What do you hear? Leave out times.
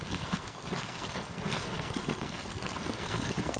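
Dog sled running over a snowy trail: a steady crackling hiss of the runners on snow, broken by irregular knocks and rattles from the sled.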